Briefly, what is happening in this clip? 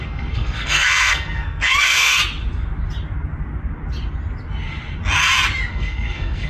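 Sulphur-crested cockatoo squawking.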